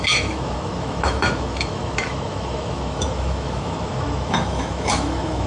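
Kitchenware being handled and set down: a series of short clinks and knocks of dishes on the counter and cutting board over a steady low hum. The sound cuts out completely for a moment near the end.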